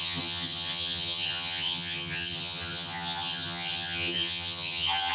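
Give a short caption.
Dense chorus of many caged songbirds chirping and trilling at once, high-pitched and unbroken, with a few louder, lower calls standing out now and then.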